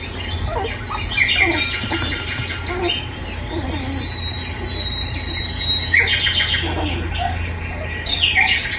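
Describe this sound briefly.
Newborn Australian Shepherd puppies squeaking while they nurse: many short, high-pitched squeaks in quick runs, over a low steady hum.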